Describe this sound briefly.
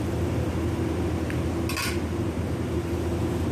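A spatula knocks and scrapes against a nonstick frying pan a handful of times while a pancake is lifted out, over a steady low hum.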